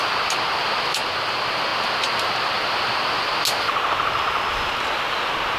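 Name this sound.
tent pole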